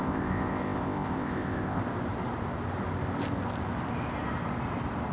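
Steady low rumble of a car driving slowly, with a constant low hum running under it.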